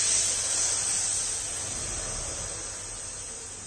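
A long hissing breath drawn in through lips pursed into a crow's-beak shape (kaki mudra breathing). It is loudest at the start and slowly fades away over several seconds.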